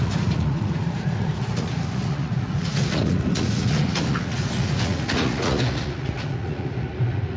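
Montgomery Kone elevator car running, a steady low hum in the cab, with a few clunks and rattles between about two and a half and five and a half seconds in.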